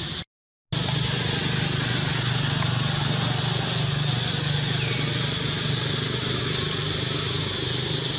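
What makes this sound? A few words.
engine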